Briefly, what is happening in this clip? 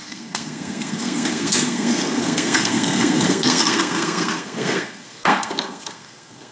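Small wheels of a toy doll stroller rolling over a hardwood floor.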